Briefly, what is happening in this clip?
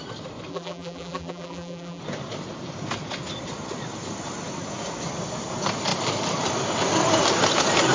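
A 10¼-inch gauge miniature steam train and its passenger carriages approaching and rolling past.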